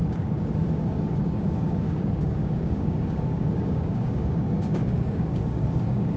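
Steady low rumble of an Airbus A350-900's cabin with the aircraft under way, from its engines and airflow, with a faint steady hum above it and a few faint clicks.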